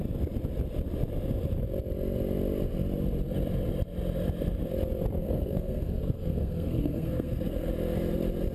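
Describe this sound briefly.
BMW 650GS motorcycle engine running under load through the bends.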